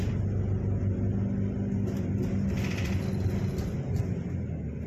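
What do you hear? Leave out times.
A city bus's engine running as it drives, heard inside the cabin as a steady low hum with road noise.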